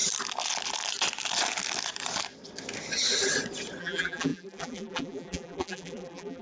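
A trading card pack wrapper being torn open and crinkled for about three seconds, with another short rip a little later, then light clicks of cards being handled.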